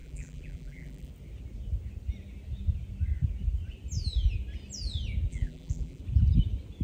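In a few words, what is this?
birds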